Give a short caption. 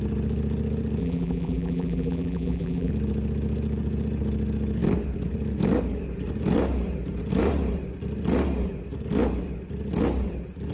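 Ducati Panigale V4's 90-degree V4 engine running through an FM Projects full titanium exhaust: it idles steadily.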